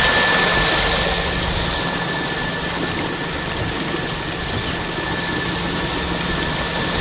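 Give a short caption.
Water rushing and churning in the wake of a small boat under way on its two transom-mounted electric trolling motors, with a steady high-pitched whine and a low hum over the wash.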